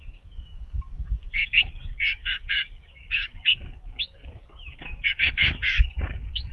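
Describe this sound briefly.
Small songbirds calling.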